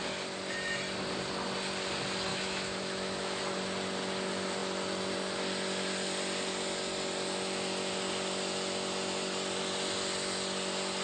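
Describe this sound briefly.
Pressure washer running steadily: a constant motor hum under the hiss of spraying water.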